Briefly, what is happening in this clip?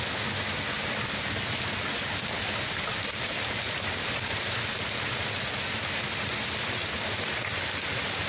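Heavy wind-driven rain pouring down in a steady, even rush.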